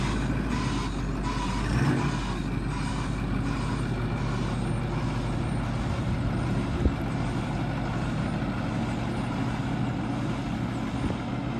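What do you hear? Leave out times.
2008 Ford F350's 6.4-litre Power Stroke V8 turbo diesel idling steadily.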